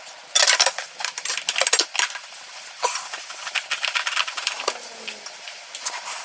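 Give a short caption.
A chrome motorcycle side cover being refitted over the air filter and fastened with a hand tool: irregular light metallic clicks, clinks and taps, in small clusters.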